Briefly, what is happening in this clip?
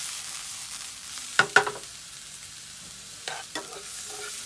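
Sliced mushrooms sizzling steadily in a frying pan, sautéing dry without giving off water.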